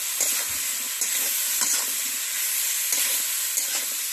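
Vegetables and ground spices sizzling in hot oil in a metal kadai while a metal spatula stirs them, scraping and knocking against the pan at irregular moments over a steady frying hiss. This is the koshano stage, frying the vegetables and spice mix down in the oil.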